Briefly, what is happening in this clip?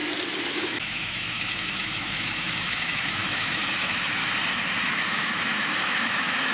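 Miniature 5-inch gauge steam locomotive hauling riding cars along the track, running with a steady hiss.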